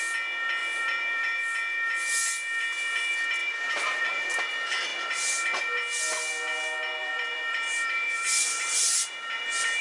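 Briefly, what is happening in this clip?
MBTA commuter rail coaches rolling slowly past at close range with a steady high-pitched wheel squeal, and sharp clicks as the wheels cross rail joints.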